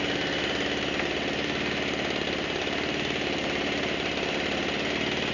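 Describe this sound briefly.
ASP 5cc four-stroke model glow engine running on a ground test at fairly high speed, its pitch rising and falling a few times as the throttle is worked.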